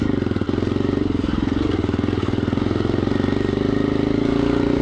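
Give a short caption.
Dual-sport motorcycle engine running at a steady pace while riding a rough dirt track, its pitch holding nearly level throughout with only brief small dips.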